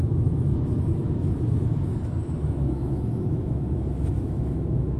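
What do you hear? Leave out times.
Steady low rumble of a car driving along an open road at speed, heard from inside the cabin.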